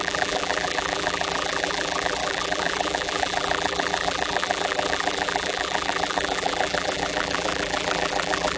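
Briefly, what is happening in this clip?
Volvo V50's 2.0-litre four-cylinder turbodiesel idling steadily, heard close up in the open engine bay. It has just been started after a fuel filter change and is running to clear air bubbles still in the fuel system.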